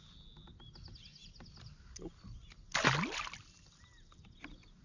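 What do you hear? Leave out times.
Small birds chirping in the background, with small clicks and knocks of fishing gear being handled in a kayak.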